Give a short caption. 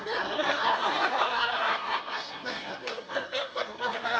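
A man laughing into a microphone in a long, drawn-out run of chuckles and snickers. It is a put-on laugh, ground out on purpose to mimic someone forcing a laugh.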